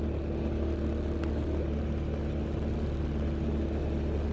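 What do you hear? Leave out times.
L-13 Vivat motor glider's piston engine and propeller running steadily during the takeoff climb, heard from inside the cockpit, with a steady low drone and air noise over the canopy.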